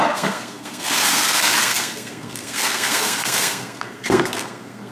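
Soft rustling of a plush teddy bear and fleece blanket being handled, in a few stretches, with a soft bump about four seconds in.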